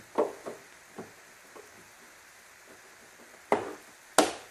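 Plastic cowl-panel end piece being handled and pressed into place: a few light knocks, then two sharp clicks near the end as its tabs snap home.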